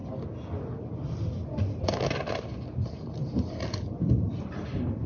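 Sheets of paper rustling and sliding on a desk as they are handled and stacked, in irregular bursts with the loudest rustle about two seconds in.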